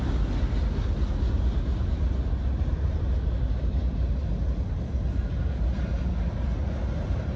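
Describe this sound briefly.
Union Pacific manifest freight train's cars rolling past: boxcars, hoppers and centerbeam lumber flatcars.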